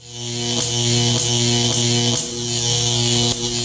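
Electrical hum and buzz of a neon sign: a steady low hum with a hissing buzz over it, broken by a few brief crackles like the tubes flickering. It fades in quickly at the start.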